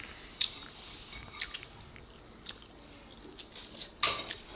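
Close-up eating sounds: a few sparse chewing clicks, then a short clatter of tableware about four seconds in.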